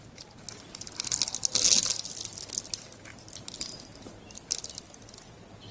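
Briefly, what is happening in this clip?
Eastern gray squirrel feeding on mixed bird seed and corn close to the microphone: crunching and rustling as it chews kernels and noses through the seed pile, in about five bursts.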